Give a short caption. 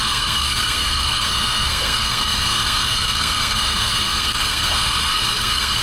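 Steady background hiss with a low hum underneath and no distinct event.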